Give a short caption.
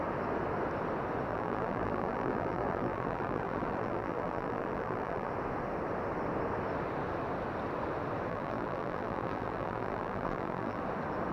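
Steady rushing of fast river current flowing over and around rocks.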